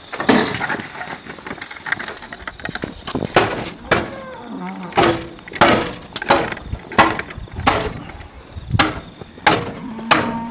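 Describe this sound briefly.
Heavy cleaver chopping through the backbone of a hanging beef carcass to split it into two sides, each blow cracking through bone. A few scattered knocks come first.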